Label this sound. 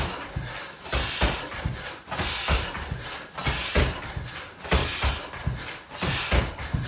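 jumping footsteps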